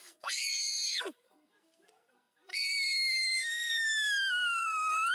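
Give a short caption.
A young girl's high-pitched squeals, four in a row.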